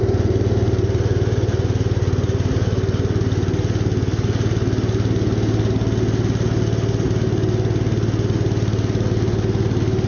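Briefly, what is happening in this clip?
1972 Gravely Commercial 10A walk-behind tractor, its 10 hp Kohler K241 single-cylinder engine running steadily while its front snowblower throws snow.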